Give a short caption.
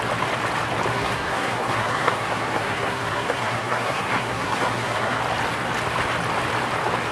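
Steady rushing of a flowing river, with a low, constant hum underneath.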